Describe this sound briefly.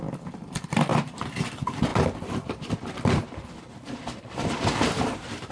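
A cardboard parcel box being torn open by hand: packing tape and cardboard flaps ripping in irregular, sharp tears.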